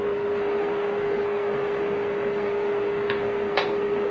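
A steady, even hum over hiss, with two sharp clicks about half a second apart near the end.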